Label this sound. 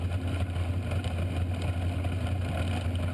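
race car engine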